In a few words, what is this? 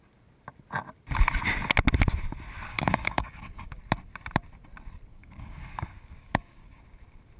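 boat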